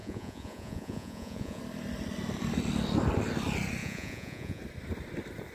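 An engine passing close by: its sound swells to a peak about three seconds in, drops in pitch as it goes past, then fades away.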